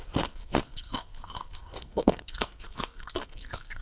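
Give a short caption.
Close-up biting and chewing of frozen pomegranate-seed ice: a dense, irregular run of sharp ice crunches between the teeth.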